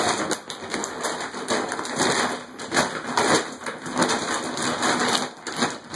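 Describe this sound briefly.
Empty dog food bag crinkling and rustling in irregular bursts as a dog wrestles with it.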